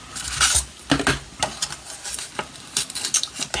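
Handling of a plastic Pine Tree paper punch and cardstock: paper rustling, then a few sharp plastic clicks a little over a second in, followed by scattered lighter clicks as the card is slid out and the punch is set down.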